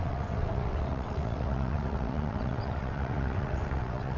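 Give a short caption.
Outdoor ambience.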